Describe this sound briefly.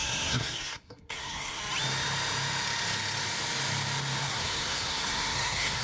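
Milwaukee cordless drill boring into the table saw stand's metal frame rail. It runs in long steady stretches with a whine and stops briefly a few times, climbing in pitch each time it spins back up.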